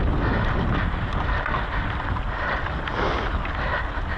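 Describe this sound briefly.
Mountain bike ridden fast over a dirt trail: wind rushing on the GoPro microphone over the rumble of knobby tyres rolling on dirt.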